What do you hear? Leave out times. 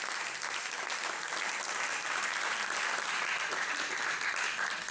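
Audience applauding.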